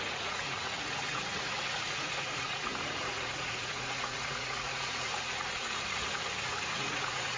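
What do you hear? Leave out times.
Snakehead fish steaks deep-frying in a wok of hot oil.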